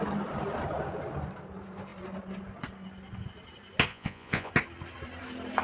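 A passing lorry's engine and tyre noise, fading after about three seconds; then four sharp knocks in quick succession about four seconds in.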